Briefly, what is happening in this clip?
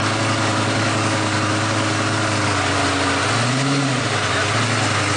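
Lamborghini Gallardo V10 just after start-up.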